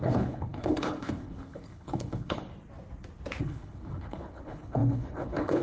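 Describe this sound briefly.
Metal hand tool scraping along and knocking against spring bronze weather stripping and the wooden window jamb, scoring the bronze to draw it into a flange. Irregular clicks, taps and short scrapes.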